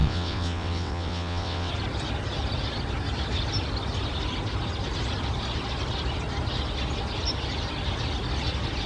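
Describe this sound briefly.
A flock of Eurasian tree sparrows chattering, with many short overlapping chirps throughout, over a low steady rumble.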